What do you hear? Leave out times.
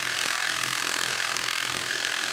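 Corded jigsaw cutting through thin aluminum sheet.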